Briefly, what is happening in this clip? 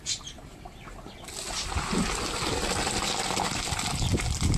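A flock of birds flying overhead, wings flapping, with short sharp calls.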